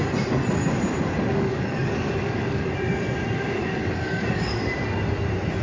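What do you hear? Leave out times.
A long intermodal freight train's double-stack container cars and trailer flatcars roll past at speed: a loud, continuous rumble of steel wheels on rail, with steady high ringing tones and scattered sharp clicks over it.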